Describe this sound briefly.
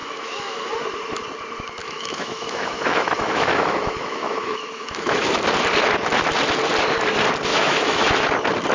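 A bicycle in motion as picked up by a handlebar-mounted action camera: tyre noise on the road with rattling and sharp knocks over bumps.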